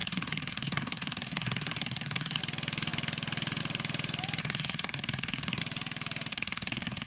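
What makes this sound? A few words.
tractor engine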